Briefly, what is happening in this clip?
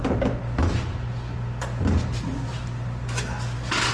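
Riveting work on truck-cab sheet metal with a heavy steel bucking dolly: a series of irregular sharp metal knocks and clanks over a steady low hum.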